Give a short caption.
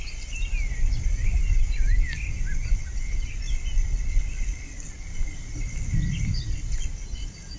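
Wind noise rumbling unevenly on the microphone.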